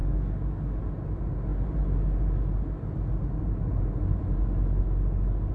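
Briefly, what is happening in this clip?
Steady low rumble of a moving car heard from inside its cabin: engine and road noise.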